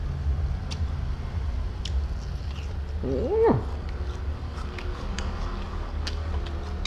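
A single short meow-like call about three seconds in, rising and then falling steeply in pitch. Around it are scattered light clicks of fingers and food on a plate, over a steady low hum.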